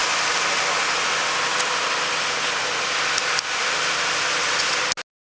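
A steady, even hiss of background noise with a faint tick or two, cutting off abruptly about five seconds in.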